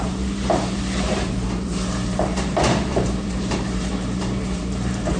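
Wooden spoon stirring mashed potatoes in an aluminium pan, knocking against the pan a handful of times, loudest a little after two and a half seconds in, over a steady low hum.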